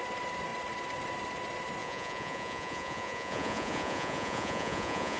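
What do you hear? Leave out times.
Steady mechanical drone with a constant high whine.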